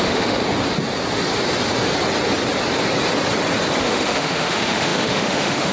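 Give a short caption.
Heavy storm surf: large waves breaking and churning around a pier, a loud, steady rush of water.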